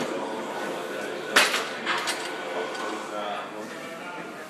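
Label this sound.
gym weights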